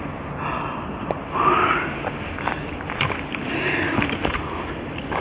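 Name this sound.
breathing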